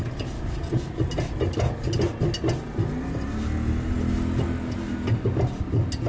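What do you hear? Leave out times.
Metal clinking and scraping as a hexagonal tube socket wrench is worked by hand on the nut at the centre of a washing machine's tub, with irregular knocks and a low rumble underneath.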